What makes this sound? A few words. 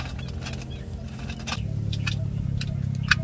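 camp stove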